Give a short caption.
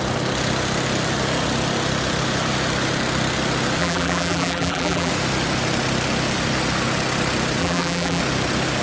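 Hot-air balloon propane burner firing with a continuous roar, over the steady running of a small petrol engine, the inflator fan filling a neighbouring balloon.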